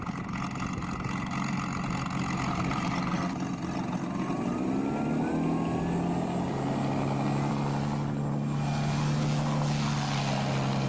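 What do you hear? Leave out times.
An RC model Spitfire's onboard sound generator playing a simulated Rolls-Royce Merlin engine through the model's speaker.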